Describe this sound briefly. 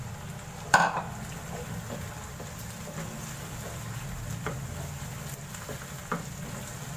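Raw mutton pieces sizzling in hot oil with fried onions in a non-stick pan, frying so that the meat changes colour. A wooden spatula stirs them, with scattered sharp knocks against the pan.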